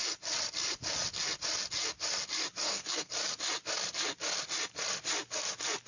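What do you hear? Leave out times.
Bow saw blade cutting through a wooden branch by hand, with rapid, even back-and-forth strokes.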